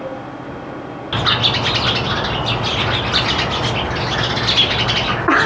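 Many small birds chirping busily in a tree, starting abruptly about a second in after a quiet stretch. A short, louder sound comes near the end.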